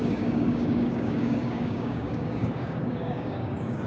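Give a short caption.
Outdoor city street ambience: a steady wash of noise with faint distant voices.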